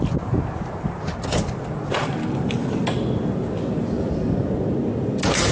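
A few light clicks, then a metal-framed glass door swinging shut with a loud clunk near the end, ringing briefly.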